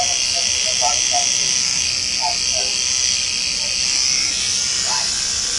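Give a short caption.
Electric tattoo machine buzzing steadily while tattooing skin.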